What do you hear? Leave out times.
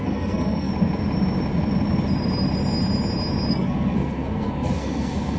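Interior drivetrain noise of a 2011 NABI 40-SFW transit bus heard from the rear seats: the Cummins ISL9 diesel and ZF Ecolife six-speed automatic transmission running, with the transmission making most of the noise.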